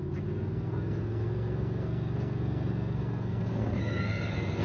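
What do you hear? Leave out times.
Ford Mustangs doing drag-strip burnouts and launches: engines revving hard, rising in pitch, with rear tyres squealing as they spin.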